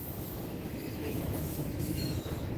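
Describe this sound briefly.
Double-stack intermodal freight train rolling past, its loaded container well cars giving a steady rumble of steel wheels on rail. High-pitched wheel squeals come and go throughout, with scattered clicks from the wheels.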